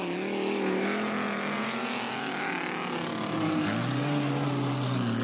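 Several stock car engines racing on a dirt track, their notes rising and falling as the cars are driven hard through the bend. A lower, steadier engine note comes in about three and a half seconds in.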